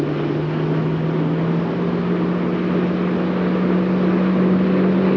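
A boat motor running with a steady low hum that rises slightly in pitch and grows a little louder.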